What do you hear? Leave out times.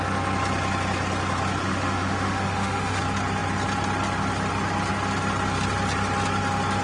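Farmtrac 60 Super Max tractor's diesel engine running steadily while working a laser land leveller, with a steady whine above the engine note that shifts slightly in pitch a couple of times.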